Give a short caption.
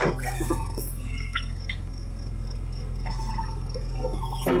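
JCB backhoe loader's engine running steadily as the rear bucket digs and swings through earth, with irregular clanks and knocks from the bucket and arm. Faint bird or insect chirps sound in the background.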